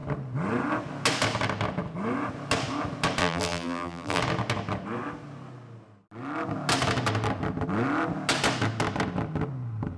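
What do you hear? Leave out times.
BMW M5 F90's twin-turbo V8 through an Akrapovic exhaust, revved hard again and again: the pitch sweeps up and falls back with sharp crackles and pops between revs.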